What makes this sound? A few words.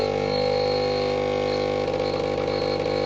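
espresso machine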